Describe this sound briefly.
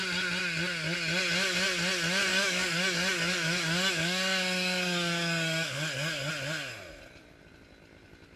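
Husqvarna 372XP two-stroke chainsaw running at high revs.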